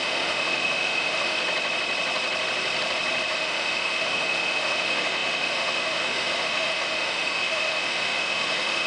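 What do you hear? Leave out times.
A Morse hole saw cutting through metal in a drill press: a steady high-pitched whine over a mechanical hum, unchanging throughout.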